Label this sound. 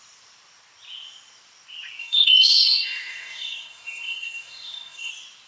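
stream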